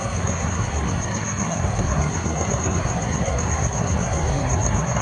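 Steady low rumble of jet airliner engines idling or taxiing, even throughout, with a thin high-pitched pulsing trill, about nine pulses a second, running under it.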